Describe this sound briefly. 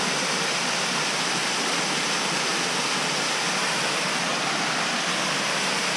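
Small waterfall cascading over ledge rock into a pool: a steady, even rush of falling water.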